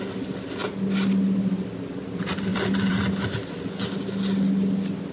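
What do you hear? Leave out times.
Carving gouges paring mahogany by hand: irregular scraping, slicing strokes through the wood.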